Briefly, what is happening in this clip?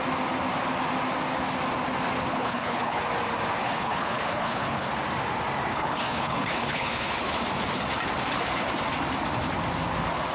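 Hitachi Zaxis 500LC excavator working: its diesel engine runs steadily under load while the bucket digs and loads soil.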